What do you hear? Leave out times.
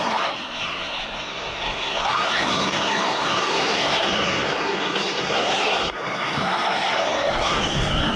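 Electric motor and geared drivetrain of an RC rock crawler truck whining, the pitch rising and falling as the throttle changes, with a few abrupt cuts between shots.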